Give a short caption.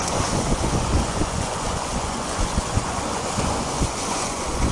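Sea water rushing past in a strong current, with wind buffeting the microphone in uneven low gusts.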